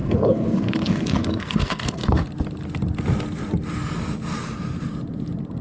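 Handling noise from a landing net holding a freshly caught lake whitefish in a kayak: scattered knocks and rustling, the loudest knock about two seconds in, with a faint steady hum underneath.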